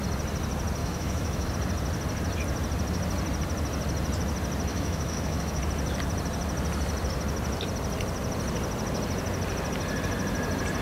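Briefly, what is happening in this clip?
Distant train of two diesel locomotives and passenger cars running past across the water.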